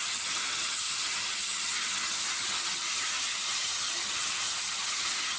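Hot high-pressure water jets from a four-nozzle pressure-washer lance blasting a steel wire rope: a steady, loud hiss with steam.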